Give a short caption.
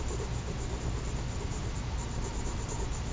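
Graphite pencil shading on sketchbook paper.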